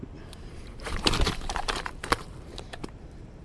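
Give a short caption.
A common carp thrashing on a mesh landing net on sand as it is handled.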